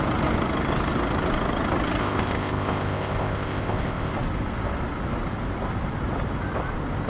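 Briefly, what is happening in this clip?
Steady outdoor city ambience: a constant rumble of road traffic in the distance.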